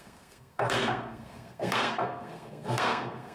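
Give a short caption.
Mallet knocking a miter saw's bed upward to level it with the bench top.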